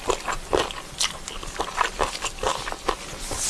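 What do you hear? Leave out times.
Close-up chewing and biting sounds of a person eating soy-braised chicken: irregular sharp mouth clicks and smacks throughout.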